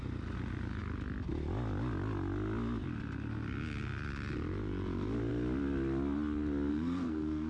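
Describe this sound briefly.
KTM 450 single-cylinder four-stroke dirt bike engine under way, heard up close from the bike itself, its pitch rising and falling over and over as the throttle is opened and rolled off.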